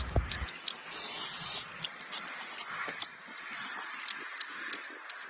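Cooked mantis shrimp shell being cracked and peeled apart by hand: a run of small, irregular crisp clicks and crackles, with mouth-chewing sounds.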